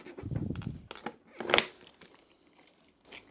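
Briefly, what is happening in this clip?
Rear seat of a 2019 BMW R 1250 GS Adventure being pushed down and latched onto the bike over bundled wiring.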